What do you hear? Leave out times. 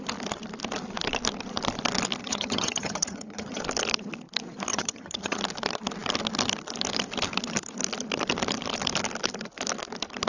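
Continuous dense crackling made of many tiny clicks, steady in level, with no voice or tune.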